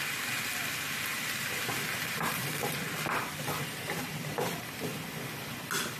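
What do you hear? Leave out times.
Diced zucchini sizzling in a steel pot while being stirred with a wooden spatula.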